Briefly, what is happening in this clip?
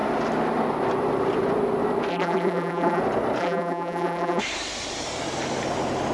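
Tatra heavy off-road trucks' air-cooled diesel engines labouring hard under load as they climb a steep dirt trench, the engine note rising and falling as the drivers rev.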